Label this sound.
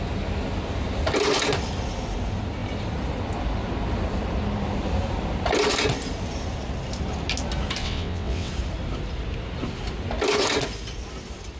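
button press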